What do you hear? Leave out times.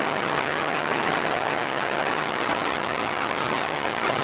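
Heavy rain pouring onto river water: a steady, dense hiss of countless drops hitting the surface.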